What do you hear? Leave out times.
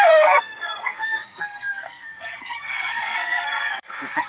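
Roosters crowing one after another.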